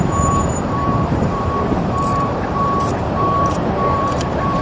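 A vehicle's reversing alarm beeping steadily, about two single-tone beeps a second, over a constant background rumble.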